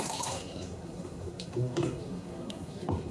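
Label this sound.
pouring water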